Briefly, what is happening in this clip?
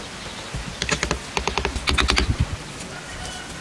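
Several quick runs of sharp, light clicks and taps: bamboo sticks knocking against each other as thin bamboo rods are fitted across a row of bamboo tubes.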